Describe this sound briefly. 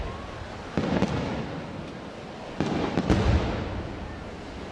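Aerial firework shells bursting.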